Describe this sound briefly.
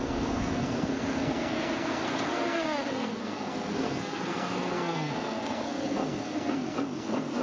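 MotoGP racing motorcycle engines at high revs on track, each climbing in pitch and dropping sharply at every upshift as the bikes accelerate past and away. This happens several times over.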